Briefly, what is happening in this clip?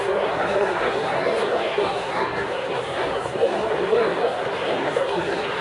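Crowd chatter: many adults and children talking at once in a large hall, a steady hubbub of overlapping voices.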